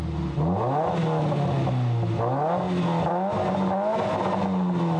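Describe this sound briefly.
Subaru VA WRX's turbocharged 2.0-litre flat-four breathing through an AWE Track Edition 3-inch stainless straight-through cat-back exhaust.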